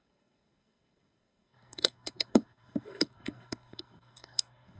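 Dead silence, then about a second and a half in a call participant's microphone opens with a low steady hum and a quick string of sharp clicks and taps, like handling near the mic.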